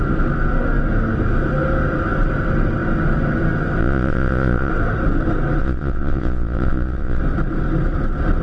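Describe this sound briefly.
Cub Cadet LTX 1050 KW lawn tractor engine running steadily while the tractor pushes snow.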